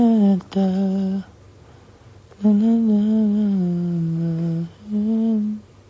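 A man humming a slow tune in held notes, in four phrases with short breaks between them. The longest phrase, in the middle, steps down in pitch.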